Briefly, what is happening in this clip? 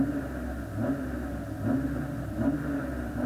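Competition car's engine running at a standstill.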